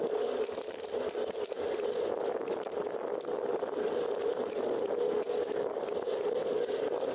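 Steady tyre and wind noise of a bicycle rolling along a city street, picked up by a camera mounted on the bike, with small bumps from the road surface.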